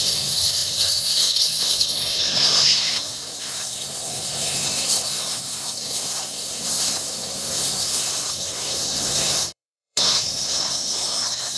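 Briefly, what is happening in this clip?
Pressure-washer jet hissing and splashing on a bare diesel engine block with the cylinder head off, flushing out the cylinders and the water and oil passages.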